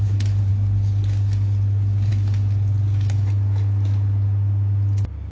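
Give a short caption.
Wire hand whisk beating wet chocolate cake batter in a plastic bowl.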